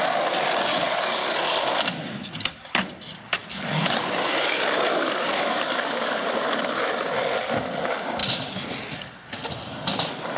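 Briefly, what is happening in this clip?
Skateboard wheels rolling over concrete in a steady grinding rumble that drops out briefly a few times, with several sharp clacks of the board popping and landing.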